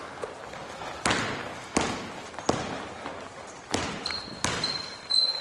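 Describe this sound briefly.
Basketball bouncing on a gym floor in an irregular string of sharp thuds that echo in the hall, with a few short, high sneaker squeaks.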